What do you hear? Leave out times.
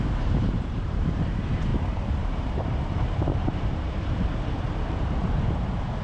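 Car driving along: steady road and engine noise, mostly a low rumble, with some wind on the microphone.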